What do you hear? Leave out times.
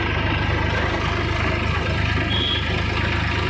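Eicher 480 tractor's diesel engine running steadily under way, heard close to its exhaust stack.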